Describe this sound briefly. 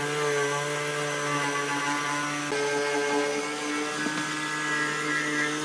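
Makita corded jigsaw cutting a curve through a wooden board panel. The motor whine shifts in pitch as the load changes.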